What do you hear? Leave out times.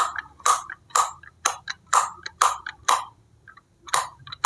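Hard plastic biting-animal toys handled by hand: an uneven string of clicks, taps and snaps as their teeth are pressed and their jaws opened and closed.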